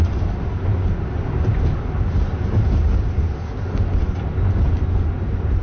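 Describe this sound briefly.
Steady low road rumble inside the cabin of a moving electric car, a Jaguar I-Pace, with no engine note. A few faint clicks are scattered through it.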